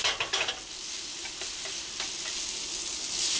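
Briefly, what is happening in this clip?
Spaghetti sizzling in a frying pan over a gas burner as it is tossed and stirred with chopsticks.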